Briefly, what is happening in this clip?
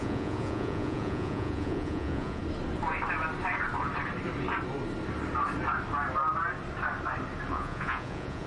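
Bus engine and road noise heard from inside the cabin as the bus drives slowly, a steady low rumble with a faintly wavering drone.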